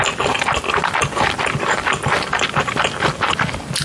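Close-miked chewing of a fried fishcake: moist, irregular clicking and crackling mouth sounds, with a sharp bite near the end.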